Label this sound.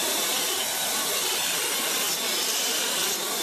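grinding wheel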